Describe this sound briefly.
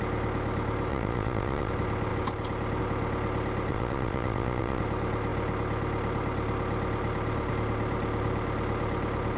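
A New Holland TL100 tractor's Iveco 3.9-litre four-cylinder diesel engine running.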